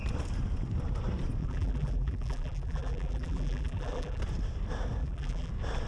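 Wind buffeting the microphone over a downhill mountain bike at speed on a dry dirt and root trail: tyres rumbling and crunching over the ground, with the bike rattling and clattering throughout. A short high squeal sounds just after the start.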